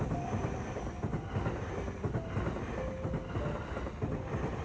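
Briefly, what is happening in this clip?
Electric express train passing close by at a level crossing, its wheels clattering steadily over the rail joints.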